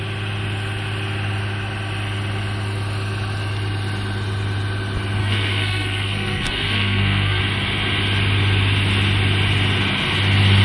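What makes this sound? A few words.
crane engine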